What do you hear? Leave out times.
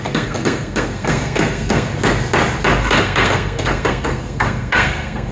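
Hand hammering up on a roof's battens and rafters.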